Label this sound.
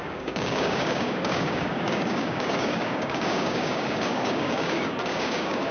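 fireworks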